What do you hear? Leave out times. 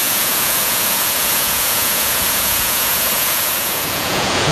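Waterfall.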